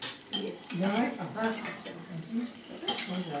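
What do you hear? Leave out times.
Cutlery clinking and scraping on plates at a crowded dinner table, a steady scatter of small clicks.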